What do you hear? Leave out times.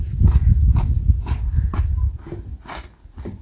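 Footsteps on dry, stony ground, a steady run of short scuffing steps.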